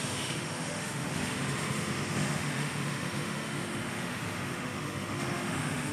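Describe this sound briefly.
Hot-air rework gun blowing steadily onto a phone circuit board to desolder components.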